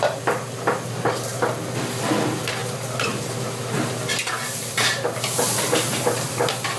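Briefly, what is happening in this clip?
Vegetables for escabeche (jalapeños, carrots, onion) sizzling in a large aluminium stockpot while a metal ladle stirs them, clanking and scraping against the pot.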